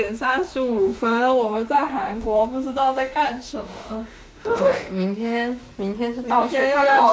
recorded from the 4th floor
some street sounds from outside
chatting
대한민국, 10 December 2020